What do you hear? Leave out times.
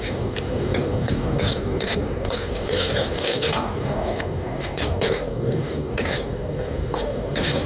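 Metal wok ladle scraping and knocking against a steel wok as squid and onions are stir-fried, over a steady sizzle. The ladle strikes come in bursts of rapid clatter, with stretches of plain frying between them.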